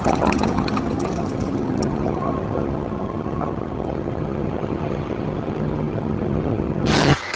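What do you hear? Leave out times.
A herd of reindeer running in a corral, many hooves clattering under short shouting voices, easing into a steadier noise.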